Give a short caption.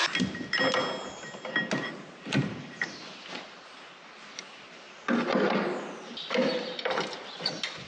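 A handheld power tool running hard in three bursts with brief stops between them, used on the bolts of a spreader's chain drive. Before and after the bursts come scattered metallic clanks and clicks from handling the chain and sprockets.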